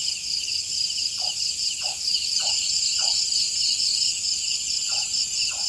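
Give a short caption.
Steady chorus of night insects with a fine, fast-pulsing high trill. Faint short calls from a distant animal repeat irregularly underneath, often in pairs.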